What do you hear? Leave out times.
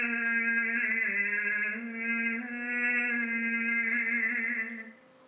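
A man's overtone singing: one long held drone note with high overtones shifting above it.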